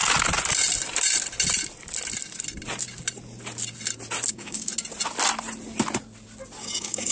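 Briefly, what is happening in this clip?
Potting soil and gravel being handled and pressed into a pot around a jade plant's base: bursts of gritty rustling and scraping, with a few sharp knocks.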